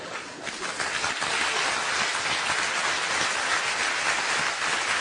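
Audience applauding after a joke: dense, even clapping that swells in the first second and holds steady.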